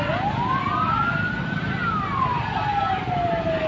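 Fire engine siren wailing, one slow cycle of about four seconds: it rises quickly, falls slowly, and starts to rise again near the end, over a steady low rumble.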